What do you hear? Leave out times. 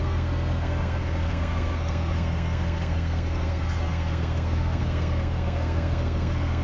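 UTB 445 tractor's diesel engine running at a steady, even speed as the tractor drives over tilled soil, heard from inside the cab as a loud, unchanging low drone.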